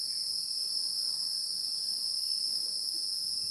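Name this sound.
insects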